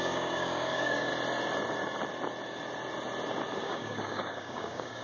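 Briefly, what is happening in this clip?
ATV engine running while riding on a dirt track.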